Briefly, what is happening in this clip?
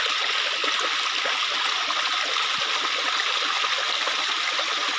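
Small rocky stream flowing: a steady rush of water.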